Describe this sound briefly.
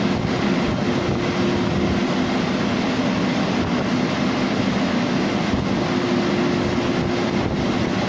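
Automatic train washing plant running: water spray and rotating vertical brush units with a steady mechanical hum, as a train creeps slowly into the wash.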